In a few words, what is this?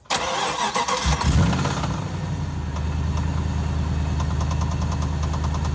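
car engine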